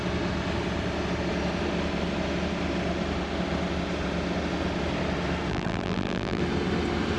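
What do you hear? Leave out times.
Heavy rotator tow truck's diesel engine running steadily while its boom holds a load, with a few faint sharp ticks.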